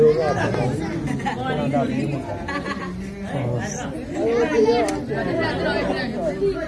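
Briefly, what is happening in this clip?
Several people talking at once: indistinct, overlapping chatter of voices.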